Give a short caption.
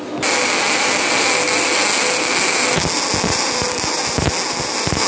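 Electric arc welding on a steel tube frame.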